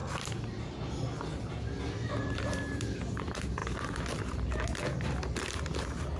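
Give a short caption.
Packaging being handled, crinkling with many short sharp crackles.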